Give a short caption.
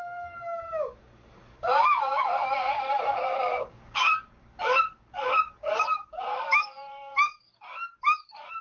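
A dog howling.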